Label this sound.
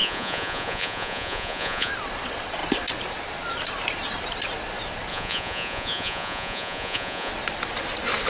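eating utensils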